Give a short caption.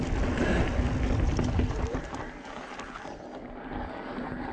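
Mountain bike riding over slickrock sandstone: tyres rolling on the rock and wind rushing over the camera microphone.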